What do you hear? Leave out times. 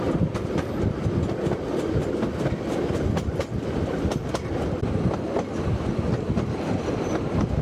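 Heritage steam train running along the line, heard from on board an open carriage: a steady rumble with wheels clicking over the rail joints.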